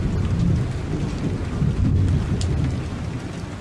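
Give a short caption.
Rain pattering.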